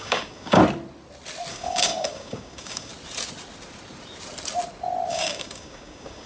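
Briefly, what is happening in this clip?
Plastic cling film pulled off the roll, torn on the box's cutter and smoothed onto a board.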